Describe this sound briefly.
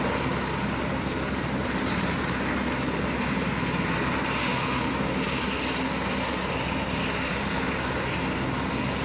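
Medical helicopter's engine and rotor running steadily before liftoff.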